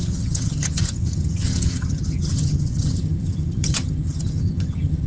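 Steady low rumble of wind on the microphone, with scattered faint clicks and rustles of twigs and leaves as a young monkey climbs and picks through a bush, and one sharper snap about three and a half seconds in.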